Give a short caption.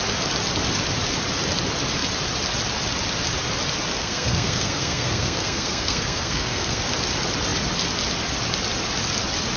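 Thunderstorm.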